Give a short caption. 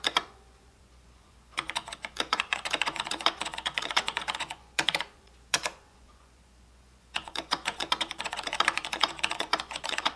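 Typing on a Logitech G613 mechanical keyboard with Romer-G tactile switches.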